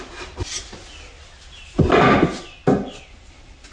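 Handling noises at a plywood storage box hung on a French cleat wall: a few faint clicks, then two brief wooden knocks with rubbing about two and three seconds in, as rags are pushed into the box.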